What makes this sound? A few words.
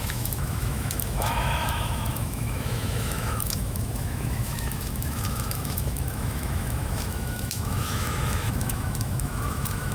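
chicken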